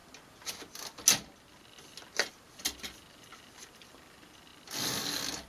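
1949 Remington portable typewriter being handled at its carriage: a string of sharp mechanical clicks and clacks, the loudest about a second in. Near the end comes a rasping slide lasting under a second as the carriage is pushed across.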